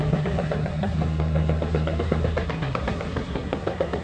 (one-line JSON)
{"title": "Cnr Lorne St & Wellesley St", "date": "2010-09-28 14:00:00", "description": "Atmospheric sounds emitted during construction of Auckland Art Gallery", "latitude": "-36.85", "longitude": "174.77", "altitude": "1", "timezone": "Pacific/Auckland"}